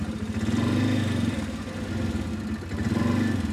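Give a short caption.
Quad bike (ATV) engine working under load while towing a trailer over a rough snowy track, its engine speed rising and falling over and over as the throttle is opened and eased.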